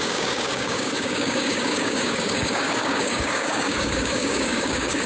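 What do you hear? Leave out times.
Small rocky mountain creek running and splashing over stones.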